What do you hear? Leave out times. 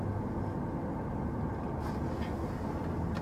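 Steady low hum of a large truck's engine idling, heard inside the cabin.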